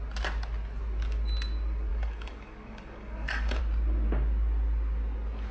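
Room air conditioner running with a steady low hum. Two sharp clicks fall about three seconds apart, and a short high beep sounds between them.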